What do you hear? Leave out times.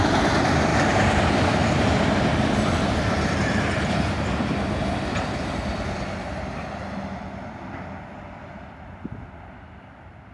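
Union Pacific autorack freight cars rolling past at speed, steel wheels running on the rails.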